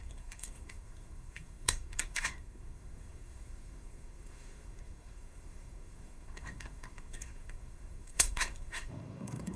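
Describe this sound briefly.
Flush side cutters snipping the excess wire leads of soldered resistors and diodes on a circuit board: a few sharp clicks.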